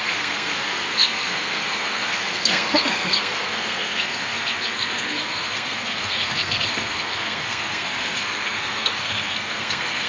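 A brooder full of week-old Kaveri chicks peeping: a constant scatter of short, high peeps from many birds over a steady hiss.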